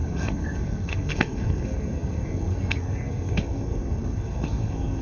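A few light, scattered taps and slaps of a child's flip-flops on asphalt as he hops on one foot, the loudest about a second in, over a low steady background.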